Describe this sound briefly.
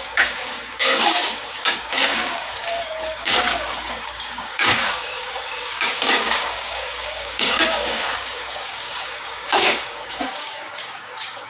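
A metal spoon and a wooden spatula stirring and tossing sauced palabok noodles in a metal pan, with irregular clinks and scrapes of the utensils against the pan.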